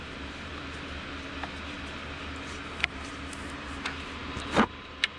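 Steady low mechanical hum, with a few light clicks and one sharper knock about four and a half seconds in as the screws of an outboard carburetor are snugged down with a screwdriver.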